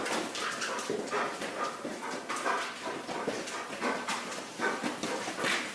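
A dog's nails clicking and a person's footsteps on a concrete floor as the dog heels beside the walking handler: a run of light, irregular taps.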